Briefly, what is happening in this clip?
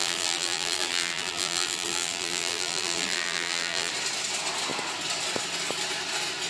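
Diode vision counting and boxing machine running: a steady mechanical rattle with a dense patter of small clicks as the diodes clatter across the counting tray.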